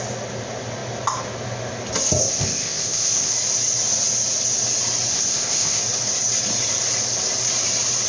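Kitchen tap turned on about one and a half seconds in, then water running steadily into the sink, over a steady low hum.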